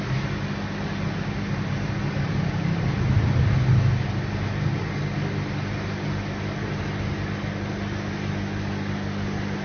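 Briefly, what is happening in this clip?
Aquarium air pump running with a steady low hum over a hiss of airstone bubbling.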